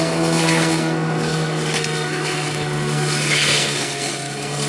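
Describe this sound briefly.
CAT 299D3 compact track loader's diesel engine running steadily under load while its CIMAF forestry mulcher head spins, a constant hum with overtones. Repeated crackling and grinding surges on top as the mulcher rotor shreds brush and small trees.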